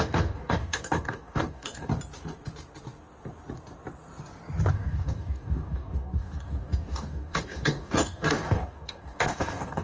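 Metal clinks, clicks and knocks as pliers and gloved hands work the brush-holder ring off the end of a large electric motor and set it down on the bench, with a low rumble underneath from about halfway.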